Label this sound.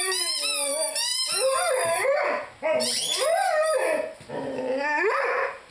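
dog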